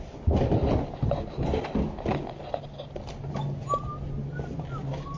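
Footsteps and camera handling knocks as the camera is carried down stairs and out the door, then a steady low hum with a few faint high chirps from about two seconds in.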